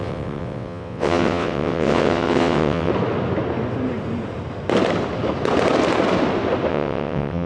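Fireworks exploding out of sight, heard from inside a moving car: about five sharp bangs that sound like gunshots, each trailing off in a long echoing rumble.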